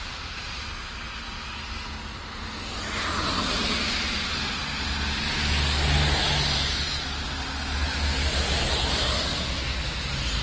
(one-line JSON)
{"title": "refrath, lustheide, nasse fahrbahn", "description": "strassenverkehr auf nasser strasse, morgens\nsoundmap nrw:\nsocial ambiences/ listen to the people - in & outdoor nearfield recording", "latitude": "50.95", "longitude": "7.11", "altitude": "69", "timezone": "GMT+1"}